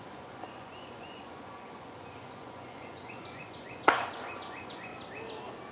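A cricket bat strikes the ball once, a sharp crack about three and a half seconds in. Around it, short high chirps repeat quickly over a steady outdoor background.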